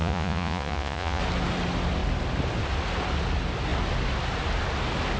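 A tour boat under way: its engine runs with a steady low drone under the rushing of its churning wake, with wind across the microphone.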